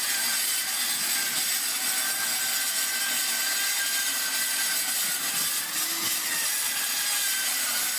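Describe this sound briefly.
Milwaukee 6370-21 13-amp 8-inch metal-cutting circular saw cutting through metal: a loud, steady hissing cut with a thin whine that wavers slightly in pitch.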